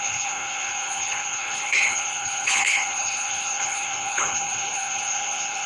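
Kitchenware clinking as burgers are assembled: one sharp clink about one and a half seconds in, a quick pair a second later, and a faint one near the end, over a steady, faint electrical hum.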